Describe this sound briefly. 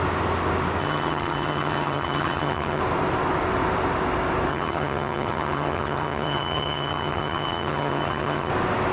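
A large vehicle's engine idling steadily.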